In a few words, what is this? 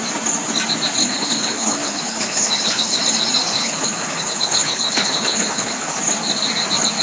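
insects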